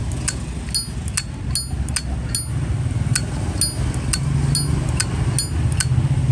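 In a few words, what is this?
lighter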